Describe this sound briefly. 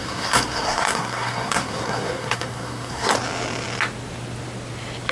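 A heavy ball rolling down through flexible plastic pool tubing: a faint rolling rush from the ball's friction in the tube, broken by about nine irregular knocks and clacks as it rattles along.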